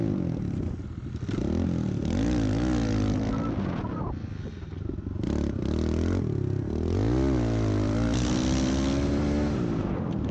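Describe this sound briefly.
Small four-stroke single-cylinder pit bike engines revving hard and backing off again and again, their pitch rising on each burst of throttle and falling into the corners. The sound is picked up onboard one bike.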